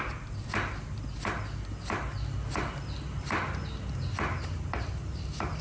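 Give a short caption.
Kitchen knife slicing carrot into matchsticks on a wooden cutting board.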